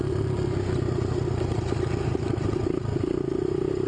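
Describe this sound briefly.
Dual-sport motorcycle engine running under way, heard close from the rider's own bike.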